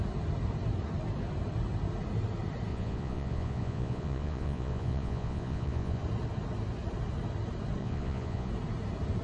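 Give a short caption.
Road and engine noise heard from inside the cabin of a moving car: a steady low rumble.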